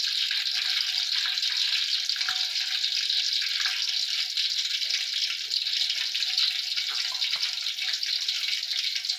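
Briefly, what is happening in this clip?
Cassava pieces deep-frying in hot oil, a steady dense sizzle and crackle.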